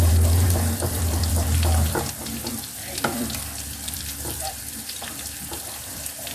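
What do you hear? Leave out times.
Wooden spoon stirring scrambled eggs in a stainless-steel saucepan, with light scraping and tapping against the pan.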